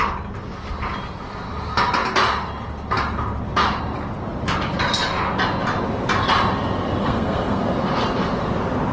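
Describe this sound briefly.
Steel scaffolding being taken apart: irregular metallic clanks and knocks of tubes, frames and perforated steel deck planks, with a rope being handled over the deck, over a steady low rumble.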